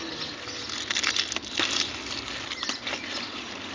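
Strawberry plant leaves rustling and crackling as a hand pushes through the foliage to pick berries, with a few sharper rustles about a second in.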